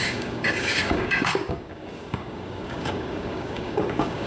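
Plastic food wrap rustling and crinkling as it is pulled and pressed over dough in a steel bowl, mixed with sharp knocks of a metal dough scraper on a wooden cutting board, the loudest about one and a half seconds in. It goes quieter after about two seconds, with a couple more light knocks near the end.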